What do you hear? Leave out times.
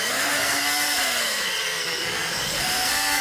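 Electric motors and propellers of an FPV aircraft, heard through its onboard camera.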